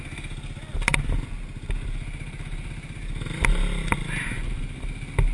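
Four-stroke single-cylinder dirt bike engine running at low speed, with several sharp knocks and clatter as the bike picks its way over rocks. The loudest is a double knock about half a second in.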